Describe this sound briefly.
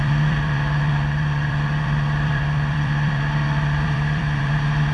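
Cessna 172's piston engine and propeller running steadily in flight, a constant loud drone heard from inside the cabin.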